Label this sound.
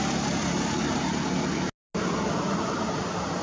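vehicle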